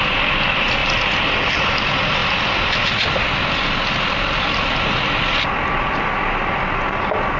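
Steady machinery noise, a hum and hiss with a few faint steady tones, its hiss dropping a little about five and a half seconds in. A few sharp clicks stand out over it, the loudest about three and seven seconds in.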